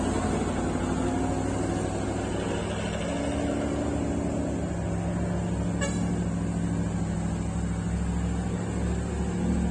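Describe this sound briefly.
Heavy diesel trucks running at low speed under load as they crawl around a steep hairpin bend: a deep, steady engine drone over a steady high hiss.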